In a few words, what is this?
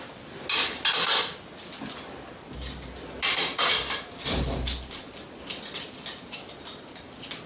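shower curtain hooks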